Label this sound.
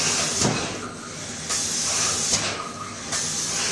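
spray gun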